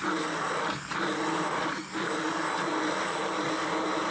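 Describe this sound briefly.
Stick hand blender running in a wide-mouth quart glass jar, blending a thick garlic and olive-oil dressing with cilantro.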